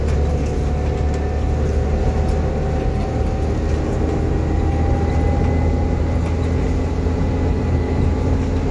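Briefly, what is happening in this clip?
Diesel bus engine and transmission working under way, a steady low drone with a gearbox whine that rises and falls slowly as the bus gathers speed and eases off.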